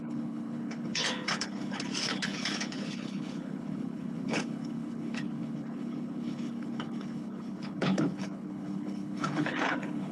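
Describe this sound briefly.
Scrap metal being loaded into a packed car: scattered clanks and knocks of metal against the car and its load, with rustling of plastic bags, over a steady low hum.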